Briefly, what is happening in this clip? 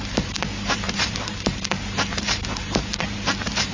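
Surface noise of a 45 rpm vinyl record playing on with no programme, likely in the run-out groove after the story ends: faint crackle with frequent sharp clicks and a low steady hum.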